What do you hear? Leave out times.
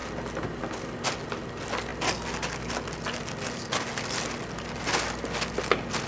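Small kitten scrambling about in a cardboard box lined with tissue paper: scattered light scratches, taps and paper rustles from its paws, over a faint steady low hum.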